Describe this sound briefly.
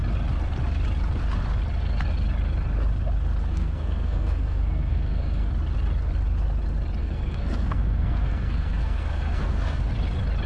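Fishing boat's engine running steadily, a deep hum under a wash of wind and water.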